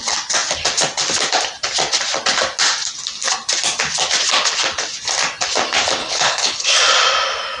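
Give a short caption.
A deck of tarot cards being shuffled by hand: quick, papery flicks and snaps of cards sliding and slapping against each other.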